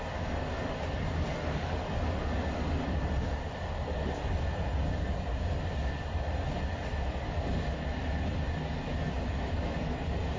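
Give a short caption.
Passenger train running along the line, heard from inside the carriage: a steady rumble of wheels on the rails and carriage noise.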